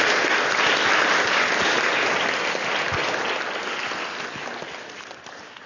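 Audience applauding, gradually fading out.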